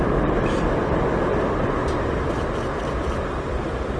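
Boeing 767-300F's twin jet engines at climb-out thrust: a loud, steady roar from the departing jet, fading slowly as it climbs away.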